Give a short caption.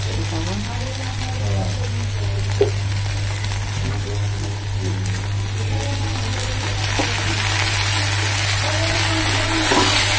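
Onion, tomato and spices sizzling in hot oil in a frying pan while a steel spoon stirs them, with a few sharp scrapes and taps of the spoon against the pan. A steady low hum runs underneath.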